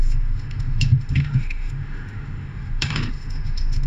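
Small plastic parts of a Matchbox diecast refuse truck handled and fitted together by hand, with light ticks and one sharper click about three seconds in, over a steady low hum.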